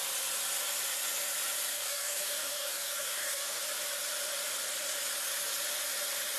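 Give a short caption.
Electric water pump of a DIY microbubble generator running steadily, a constant hum with a hiss of water and air forced through the venturi nozzle to make microbubbles.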